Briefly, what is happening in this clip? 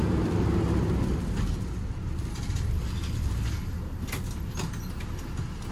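Minibus running on the road, heard from on board.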